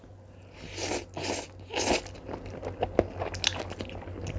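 A person eating spicy stir-fried ramen noodles close to a clip-on mic. Three short noisy mouthfuls come between about a half and one and a half seconds in, then softer chewing with small scattered clicks.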